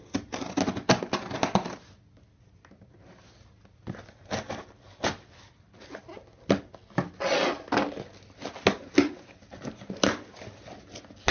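Knife slitting the packing tape on a cardboard shipping box, then the tape tearing and the cardboard flaps being pulled open: irregular scraping, rustling and sharp clicks.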